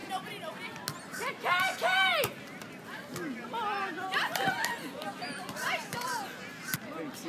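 Players' voices calling out during a beach volleyball rally, loudest about one and a half seconds in, with a few sharp slaps of hands striking the volleyball, one of them clear near the end.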